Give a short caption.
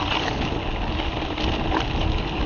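Mountain bike descending a rough dirt trail: steady wind noise on the microphone, tyre noise and irregular rattles and knocks from the bike over the bumps.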